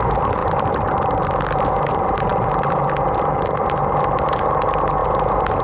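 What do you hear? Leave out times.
Motorcycle engine running steadily as the bike rides through heavy rain on a flooded road, with many fine ticks of raindrops and spray throughout.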